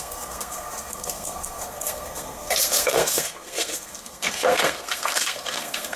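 Kitchen things being handled and put down: a plastic tub and utensils clattering onto the countertop and a wooden cutting board, in two bursts of knocks about three and about four and a half seconds in.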